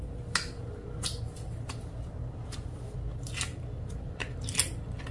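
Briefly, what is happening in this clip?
Clear slime being worked by hand, giving irregular sharp clicks and crackles.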